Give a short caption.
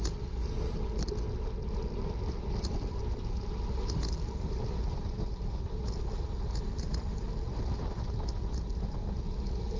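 Steady rumbling wind and road noise on a bicycle-mounted action camera's microphone at racing speed, about 27 mph, with scattered faint ticks throughout.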